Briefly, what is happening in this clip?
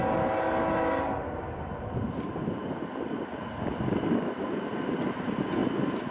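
Freight locomotive air horn sounding two long blasts.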